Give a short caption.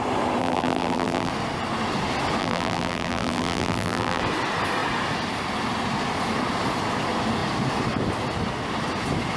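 A freight train's horn sounds five short blasts, a driver's greeting.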